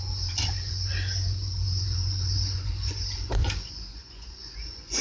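A steady, high-pitched drone of insects chirring, with three short knocks, the loudest about two-thirds of the way through.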